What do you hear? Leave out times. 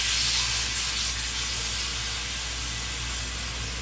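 Water running from a kitchen tap into the sink.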